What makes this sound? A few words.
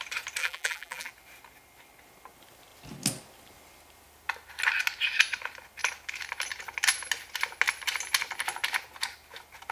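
stud threading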